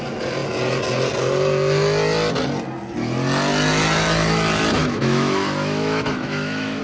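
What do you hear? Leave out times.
Pickup truck engine revving again and again, its pitch climbing and falling several times.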